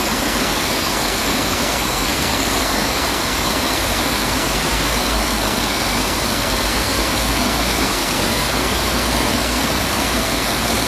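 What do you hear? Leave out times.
Shallow stream running over rocks and around stepping stones: a steady rush of water, with a low rumble coming and going underneath.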